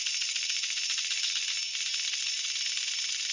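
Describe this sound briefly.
QIDI X-Max 3 3D printer running a print, its sound sped up with the footage into a steady high hiss with thin whining tones.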